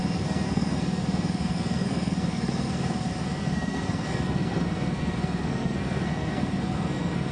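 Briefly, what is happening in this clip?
Helicopter in cruising flight heard from the cabin: a steady, loud engine-and-rotor drone with a faint steady whine on top.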